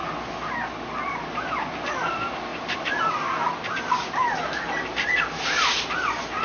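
Litter of young Olde English Bulldogge puppies whimpering, many short high cries rising and falling in pitch, overlapping and growing busier about halfway through.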